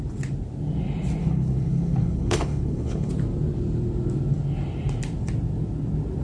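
Plastic sheet-protector pages in a ring binder being turned by hand: soft rustles and light clicks of the plastic, with a sharper click about two and a half seconds in, over a steady low hum.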